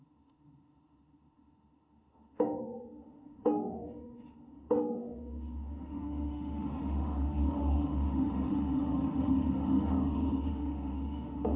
Nant, France - Wind and antenna
Wind in an antenna slams the line. Recorded with a mono contact microphone.